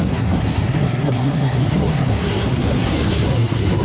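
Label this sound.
motorcycle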